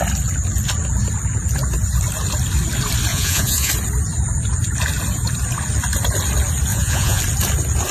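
Water trickling and dripping as clumps of wet grass and weeds are pulled up out of shallow muddy paddy water, with a single sharp click about three and a half seconds in.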